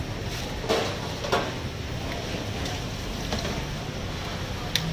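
Busy market-stall background noise with a steady low hum, broken by a few short clatters of handled utensils and trays: one about a second in, another half a second later, and a sharp click near the end.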